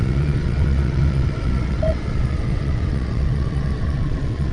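Martinair Boeing 747-400F's Pratt & Whitney PW4000 engines at taxi power: a steady low rumble with a faint engine whine that slowly falls in pitch.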